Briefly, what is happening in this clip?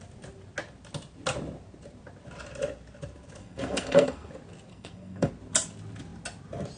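Scissors snipping slowly through the thin plastic of a fabric-softener bottle: a string of faint, irregular snips and clicks.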